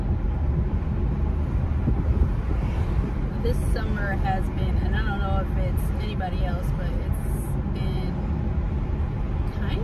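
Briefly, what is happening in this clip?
Steady low rumble of road and engine noise inside a moving car's cabin.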